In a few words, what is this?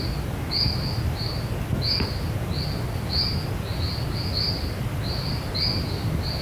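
chirping animal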